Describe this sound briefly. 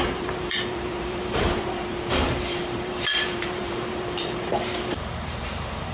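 Metal spoons clinking and scraping against ceramic bowls during a meal: a handful of sharp clinks, one ringing briefly, with softer knocks between.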